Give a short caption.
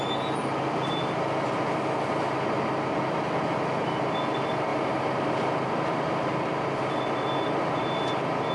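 Articulated city bus heard from inside the cabin.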